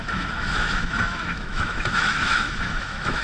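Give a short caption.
Ice canoe's hull sliding over snow and ice as the crew push it at a run, a steady scrape with crunching kicks of boots in the snow. Wind buffets the microphone.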